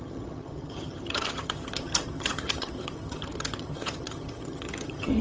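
Plastic packaging of a Kracie Popin' Cookin' candy kit crinkling under the fingers, a quick run of crackles starting about a second in.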